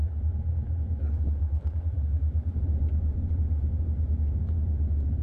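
Steady low rumble of a ship under way: the vessel's engine droning.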